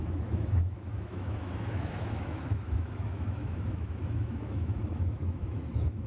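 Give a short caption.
Steady low rumble of wind and road noise on a bicycle-mounted camera riding along a road, with motor traffic passing.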